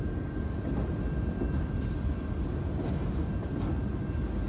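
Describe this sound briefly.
Freight train of auto rack cars rolling past: a steady low rumble with irregular clacks of wheels over the rail joints and a thin steady high tone running underneath.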